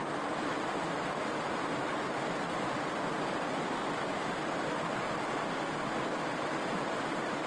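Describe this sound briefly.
Mountain stream rushing over rocks and small cascades, a steady, even sound of running water.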